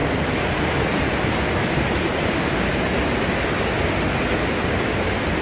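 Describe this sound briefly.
Waterfall rushing steadily.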